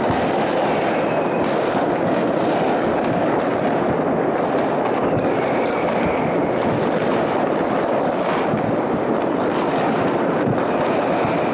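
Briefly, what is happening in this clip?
Many fireworks going off across a city at once: a steady, dense din of bangs and crackles from rockets and firecrackers, with a few short whistles here and there.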